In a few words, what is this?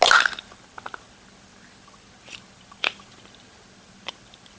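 chocolate egg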